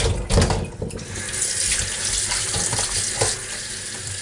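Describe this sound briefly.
Tap water running and splashing into a stainless steel sink while a raw leg of lamb is rinsed and rubbed by hand in a metal bowl.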